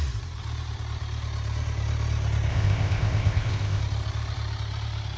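2014 Kawasaki Ninja 1000's inline-four engine settling back from a throttle blip in the first half-second, then idling steadily.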